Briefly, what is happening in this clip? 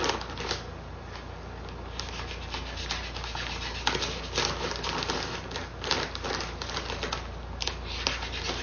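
Plastic snack pouch crinkling and crackling in irregular bursts as its sealed top is cut open with a kitchen knife.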